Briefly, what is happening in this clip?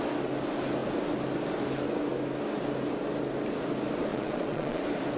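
Motorboat engine running steadily under way, with a steady rushing noise over it.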